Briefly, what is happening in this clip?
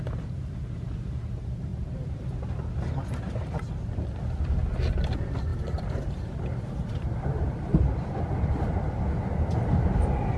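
Inside an electric commuter train as it pulls away from a station: a steady low rumble of wheels on rail.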